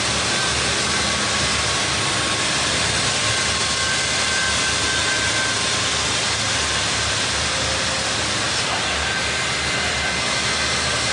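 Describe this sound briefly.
COSMO sanding robot's orbital sander running on a cabinet door panel, with its dust extraction.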